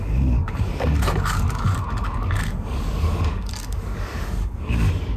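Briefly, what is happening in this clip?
Small plastic fuse beads being picked up and set onto a plastic pegboard: scattered light clicks and scrapes.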